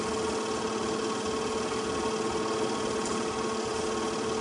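Film projector running with a steady mechanical whir, a constant hum and hiss under the old silent race footage.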